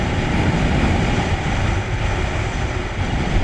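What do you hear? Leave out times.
Steady wind rush over the microphone of a bike-mounted camera, mixed with road and tyre rumble from riding along a paved road, with a few brief knocks from bumps.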